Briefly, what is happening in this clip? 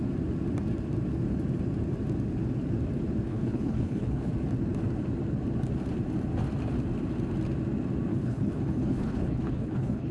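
Jet airliner's engines at takeoff power heard from inside the passenger cabin during the takeoff roll down the runway: a loud, steady low rumble.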